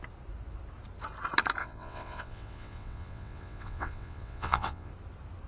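Small hard objects handled on a work surface: a cluster of clicks with a brief metallic clink and ring about a second in, then two sharp clicks near the end as the metal tube of E6000 glue is handled and opened beside the wooden shelf boards.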